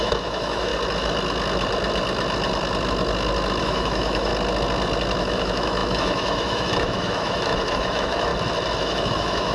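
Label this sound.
kart engine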